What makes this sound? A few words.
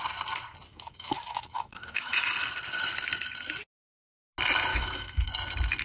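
beads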